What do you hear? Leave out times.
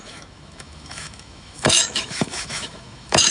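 Kitchenware clinking.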